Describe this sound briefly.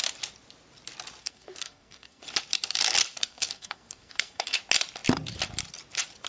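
LOL Surprise toy wrapping being torn open and crinkled by hand.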